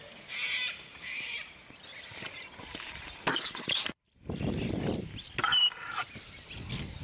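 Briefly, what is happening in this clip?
BMX bike and stunt scooter wheels rolling over concrete skatepark ramps, with about four sharp knocks from landings and deck hits.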